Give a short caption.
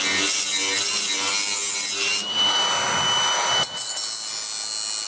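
Cordless angle grinder grinding the edges of sheet steel to clean them up, working in repeated short passes, its motor whine dipping and rising as the disc bites the metal.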